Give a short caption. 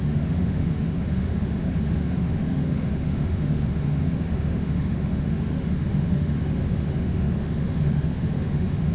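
A steady low rumbling drone, even in level throughout, with no separate knocks or other events.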